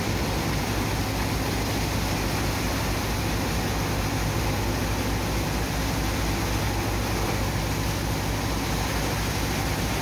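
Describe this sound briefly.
Water jets from hoses rushing and splashing onto wet sand, over the steady low hum of a pump engine running to feed them.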